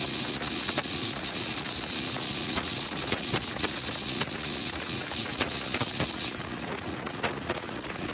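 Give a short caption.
Tow speedboat's engine running steadily at speed, with wind buffeting the microphone and the wake rushing.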